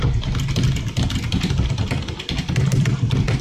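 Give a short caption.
Computer keyboard typing: quick, irregular keystrokes over a low steady hum.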